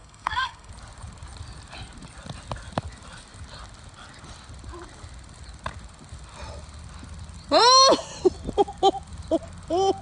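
Children shouting while they play: a few short high-pitched yells near the start, then a long, loud, wavering squeal about two-thirds of the way through, followed by several short calls. A few sharp taps sound in between, over a low rumble.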